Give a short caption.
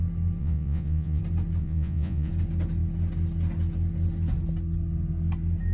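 Heavy machinery engine running steadily with a fast pulsing hum and scattered knocks and creaks.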